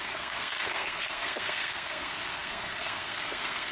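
Near-quiet outdoor stillness with a few faint rustles and small clicks in the first two seconds, then only a low steady hiss.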